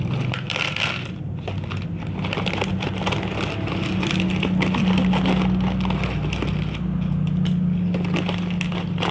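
Crinkling and crackling of a grey anti-static plastic bag full of LEDs as it is handled and worked open, a steady run of small crackles.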